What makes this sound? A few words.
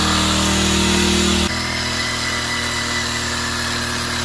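power sprayer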